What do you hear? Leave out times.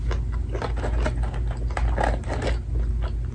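Close-up chewing of crunchy battered onion rings: a run of small, irregular crunches, faint against a steady low hum.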